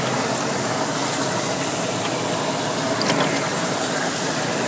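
Steady rushing noise of floodwater current around a small paddled boat, with a faint steady hum and a couple of faint knocks.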